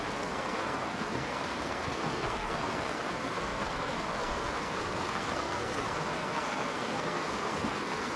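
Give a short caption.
Small creek running over rocks: a steady rush of flowing water.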